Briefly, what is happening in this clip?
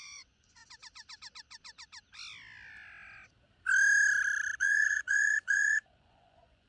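Black-throated laughingthrushes singing.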